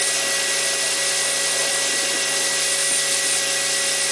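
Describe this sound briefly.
Knife-making belt grinder running steadily, a whining motor hum.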